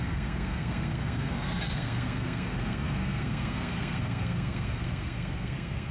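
A steady low rumble with an even hiss above it and no distinct events: constant background noise.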